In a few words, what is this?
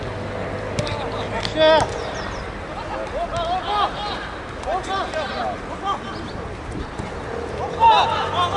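football players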